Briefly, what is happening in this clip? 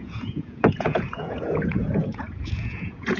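Kayak paddling on a river: water splashing and dripping from the paddle, with a few sharp knocks.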